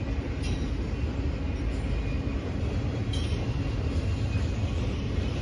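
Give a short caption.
Double-stack intermodal container train rolling past: a steady, loud rumble of steel wheels on the rails, with faint on-and-off wheel squeal and a few sharp clicks from the trucks.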